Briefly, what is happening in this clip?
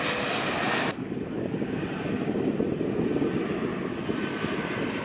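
Twin-engine jet airliners on landing approach passing low, their engines giving a steady roar with a faint whine.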